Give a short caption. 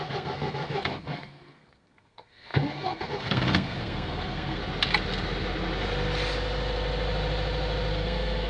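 A car engine being cold-started in severe frost.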